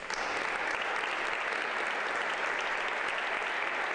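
Audience applauding, a crowd of hands clapping that breaks out suddenly and holds steady.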